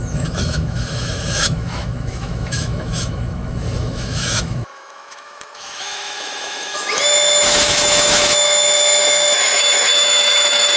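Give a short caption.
Sandpaper rubbing inside a white pine bowl spinning on a wood lathe: a steady rasping hiss over the thin whine of the lathe motor.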